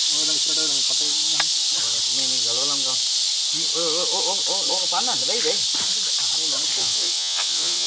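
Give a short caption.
A steady, high-pitched insect chorus drones without a break.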